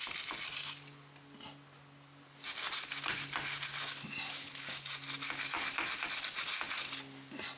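Hand wire brush scrubbing the metal rear axle housing in quick rasping strokes, in two bouts: one that stops about half a second in and a longer one from about two and a half to six and a half seconds in.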